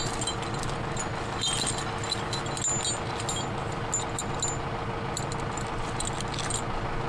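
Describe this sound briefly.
Steel choker chains clinking and rattling in short spells as they are wrapped around logs, over the steady running of a Zetor Proxima 90 forestry tractor's diesel engine.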